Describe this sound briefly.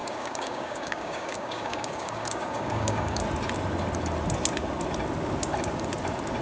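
Outdoor ambience: a steady hiss scattered with many light ticks and patter.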